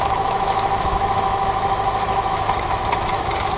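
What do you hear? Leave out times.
BMW GS adventure motorcycle engine running steadily while riding a gravel track, with a constant hiss of wind and road noise.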